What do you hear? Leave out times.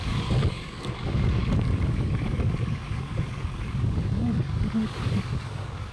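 Wind buffeting the microphone over the low rumble of a vehicle riding along a road, most likely a motorcycle.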